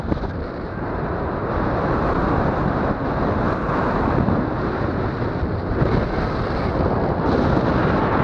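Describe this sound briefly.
Airflow over the microphone of a tandem paraglider in flight.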